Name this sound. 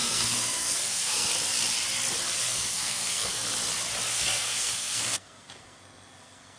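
cleaning jet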